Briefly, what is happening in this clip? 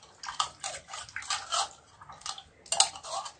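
Hands handling a steel bowl of damp rice-flour and sesame dough.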